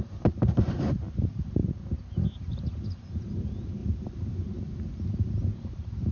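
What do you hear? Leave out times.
Wind buffeting the microphone.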